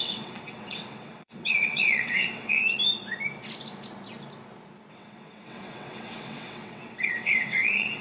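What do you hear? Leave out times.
Birds singing faintly.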